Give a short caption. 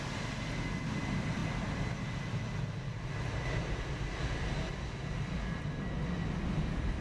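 Engines of a heavy twin-engine jet airliner at takeoff thrust: a steady, continuous low rumble with a faint high whine above it.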